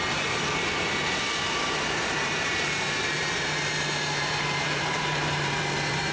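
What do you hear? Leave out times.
Boeing 757 jet engines whining steadily at taxi power, with a low hum underneath.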